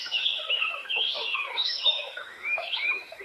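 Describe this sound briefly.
Several songbirds singing at once: a dense chorus of short, high chirps and trills overlapping without a break.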